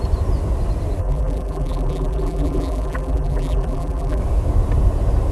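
Low, steady wind rumble on the nest camera's outdoor microphone, with a few faint, thin, high bird chirps scattered over it.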